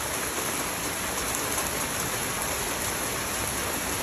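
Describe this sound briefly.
Steady rain pouring on a backyard patio and lawn during a thunderstorm.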